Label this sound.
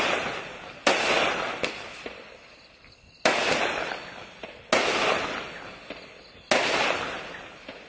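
firework cake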